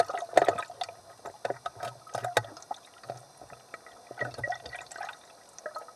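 Stream water gurgling and bubbling right at the microphone, a busy run of irregular glugs, plops and drips that thins out over the last couple of seconds.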